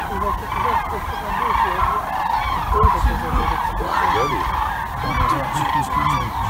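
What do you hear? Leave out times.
A migrating flock of common cranes calling continuously overhead, a dense chorus of overlapping trumpeting calls from many birds at once.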